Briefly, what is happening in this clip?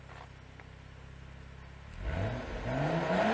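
Stock exhaust of a BMW M135i F20 LCi with its 3.0-litre single-turbo straight-six.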